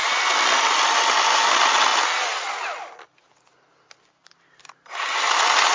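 Worx cordless electric chainsaw cutting through a dead, dry pear branch: two cuts of about three seconds each, with a short pause between them broken by a few clicks.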